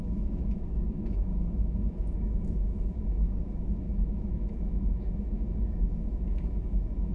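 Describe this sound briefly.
Steady low rumble inside the cabin of an Airbus A320 as it taxis, from the engines at low thrust and the cabin air system. A faint steady tone runs under it, with a few light clicks.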